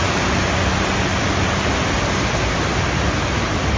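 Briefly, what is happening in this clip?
Cars wading through deep floodwater.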